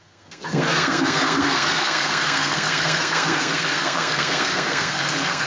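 Bathroom sink tap turned on about half a second in, water running steadily into the basin.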